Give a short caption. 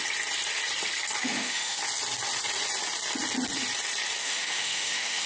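Hot oil sizzling steadily in a small steel pan with mustard seeds, green chillies and curry leaves frying for a tadka, with a few faint ticks.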